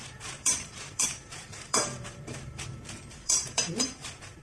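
A metal utensil stirring Byadgi and Guntur dried red chillies frying in a little hot oil in an aluminium kadai, scraping and clinking against the pan. There are a few sharp clinks, the loudest about three and a half seconds in.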